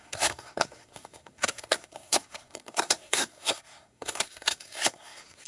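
Bear Ops Bear Swipe IV folding knife's tanto blade slicing corrugated cardboard, about a dozen short cutting strokes in quick, irregular groups.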